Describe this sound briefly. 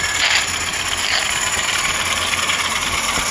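Regner Heisler live-steam garden-railway locomotive running under steam with its train: a steady hiss of steam and running gear.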